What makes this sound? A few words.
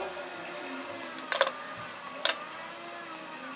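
peeling tape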